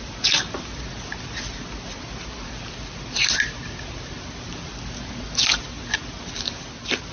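Clear slime being pressed and squeezed by fingers in a plastic jar, giving a few sharp popping clicks spaced a couple of seconds apart, one of them doubled.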